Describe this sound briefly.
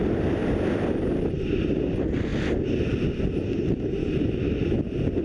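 Steady rumbling wind buffeting a helmet camera's microphone during descent under an open parachute canopy.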